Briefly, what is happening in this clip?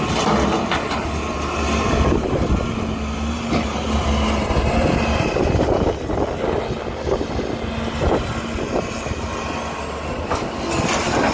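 Heavy diesel machinery, wheeled excavators loading a dump truck, running with a steady low drone.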